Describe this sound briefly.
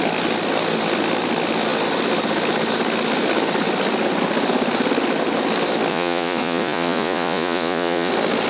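Helicopter running steadily, a continuous engine and rotor noise with no break.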